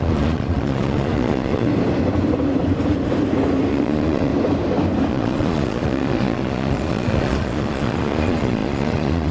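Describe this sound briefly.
Double-stack intermodal container cars of a freight train rolling past: a steady rumble of steel wheels on rail, with a fine running clickety-clack of the wheels.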